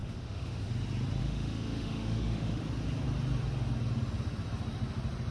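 Motorbike engines running nearby in street traffic, a steady low rumble.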